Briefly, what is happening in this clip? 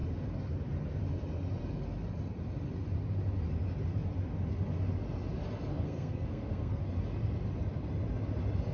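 Norfolk Southern intermodal freight train's empty well cars rolling past close by, a steady rumble of steel wheels on rail.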